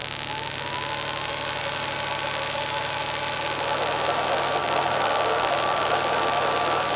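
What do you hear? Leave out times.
NGF-110Sh4 milling machine running its spindle in the lowest gear, its motor fed by a frequency inverter at 12 Hz.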